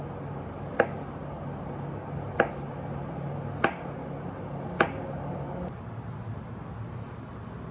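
Kitchen knife blade striking a wooden chopping board four times, about a second apart, as it cuts down through a soft block of canned luncheon meat.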